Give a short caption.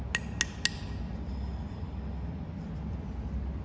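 Small hard plastic toy food pieces, a toy tart and its ribbed plastic cupcake-case base, clicking as they are handled and pulled apart.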